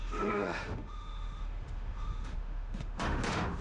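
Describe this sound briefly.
Scrap metal being unloaded into a steel dumpster.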